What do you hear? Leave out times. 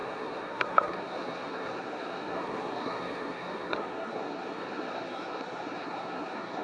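Steady rush of a shallow river flowing over a rocky riffle, with a few sharp single clicks scattered through it.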